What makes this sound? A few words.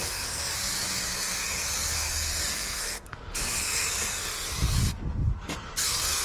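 spray adhesive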